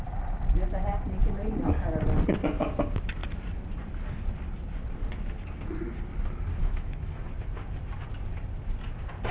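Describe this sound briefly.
Handheld camera carried along a corridor: uneven low thumps of footsteps and handling over a steady hum.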